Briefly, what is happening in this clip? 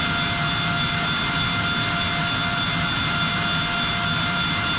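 Bacci T4MO CNC wood-machining centre running, its spindle motors giving a steady whine at several fixed pitches over a constant low hum.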